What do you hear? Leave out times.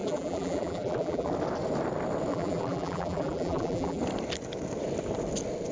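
Longboard wheels rolling on asphalt, a steady rumble.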